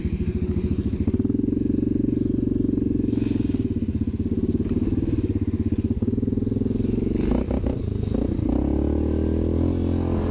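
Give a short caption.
Yamaha Grizzly 700 quad's single-cylinder four-stroke engine running under way, heard from on the machine.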